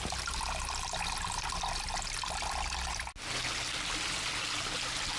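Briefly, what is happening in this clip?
Spring-fed water trickling steadily.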